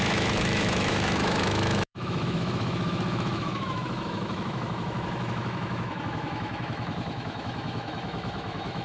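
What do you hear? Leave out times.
The small inboard engine of an outrigger fishing boat runs loudly at speed.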